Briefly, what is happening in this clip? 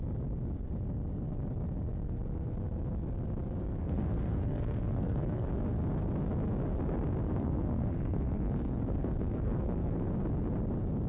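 Motorcycle under way: the engine running beneath heavy wind rush on the microphone.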